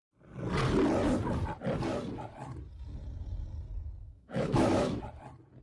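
Lion roaring in the MGM studio logo: a long roar starting about half a second in, a shorter roar, a lower rumbling growl, then a second strong roar near the end that fades away.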